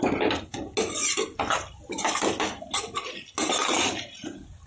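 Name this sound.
spatula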